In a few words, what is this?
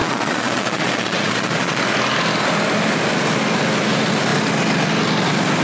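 traffic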